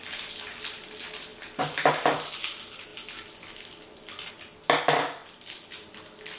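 Plastic candy wrappers crinkling as small candies are unwrapped by hand, a run of irregular crackles. Two short vocal sounds break in, about one and a half and four and a half seconds in.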